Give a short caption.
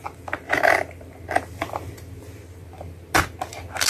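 Handling noises from a duty belt's gear: scattered clicks, taps and short rustles as the polymer holster, pouches and nylon belt are touched and moved, at irregular intervals.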